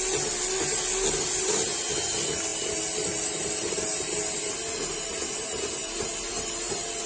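SilverCrest electric hand mixer running steadily, its beaters churning thick marshmallow cream in a stainless steel bowl. Near the end the motor is switched off and its pitch falls away as it spins down.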